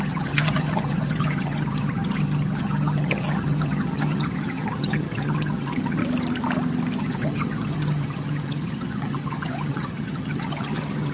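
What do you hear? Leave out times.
Floodwater flowing steadily along a submerged road and against the edge of a rice paddy, a continuous rushing and trickling.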